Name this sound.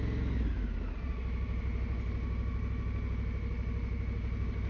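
motorcycle engine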